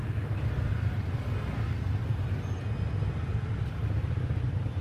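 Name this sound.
motor scooter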